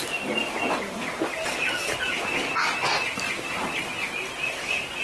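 Ducks calling in the background, with two loud calls close together about three seconds in, over a steady high-pitched pulsing trill.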